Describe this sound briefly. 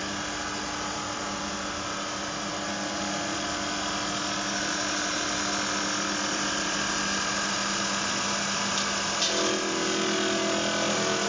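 Turret milling machine running with its spindle motor and gearbox turning freely in the high-speed range, a steady mechanical whir with a hum.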